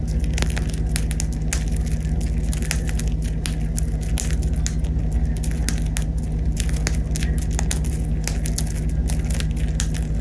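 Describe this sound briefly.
Budgerigars pecking and husking seed from a palm: a steady run of small dry clicks and crackles, over a low steady hum.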